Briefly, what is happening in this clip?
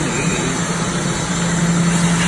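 Minute Key self-service key-duplicating kiosk running while cutting a key copy.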